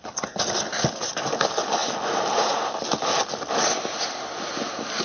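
Hands rummaging through foam packing peanuts in a cardboard shipping box: a steady rustling with many small clicks as the peanuts shift and rub against the cardboard, while a small cardboard box is worked out from among them.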